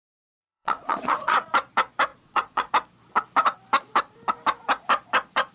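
A hen clucking: a quick, even run of short clucks, about four a second, starting about half a second in.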